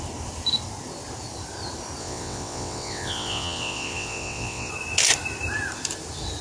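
A single camera shutter click about five seconds in, from still photos being taken. Faint bird calls sound around it, including one long whistled note, over a low steady rumble.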